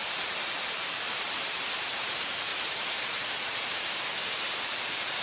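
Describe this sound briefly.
Compressed air blasting from a wide-open brass ball valve at the bottom of an air compressor tank.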